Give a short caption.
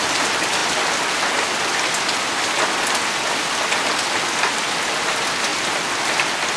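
Heavy downpour: a steady, dense hiss of rain pelting pavement, parked cars and leaves, with scattered sharp taps of single drops striking close by.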